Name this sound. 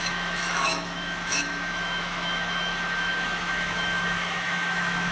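slag chipping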